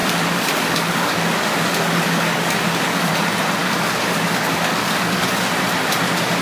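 A steady hiss with a faint low hum and scattered faint ticks.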